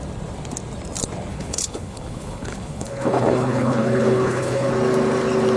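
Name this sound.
motor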